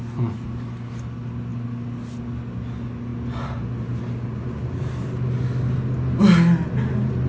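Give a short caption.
Otis high-rise elevator car climbing.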